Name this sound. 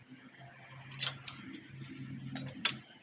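wrench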